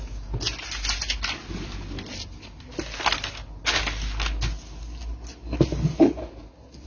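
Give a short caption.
A large sheet of kraft pattern paper being handled on a table: scattered rustles and light knocks as a wooden ruler and scissors are laid on it.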